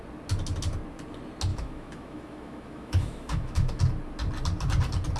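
Typing on a computer keyboard: a few scattered key clicks at first, then a quicker run of keystrokes over the last two and a half seconds.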